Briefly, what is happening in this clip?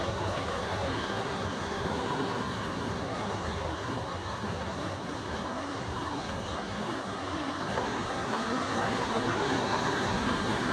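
OO-gauge model trains running on the layout's track, a steady rumble of wheels on rails and motor.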